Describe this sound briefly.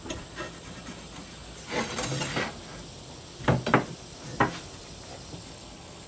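A steel framing square being slid about and set down on a plywood sheet.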